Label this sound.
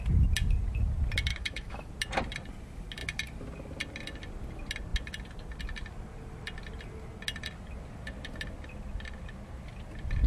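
wind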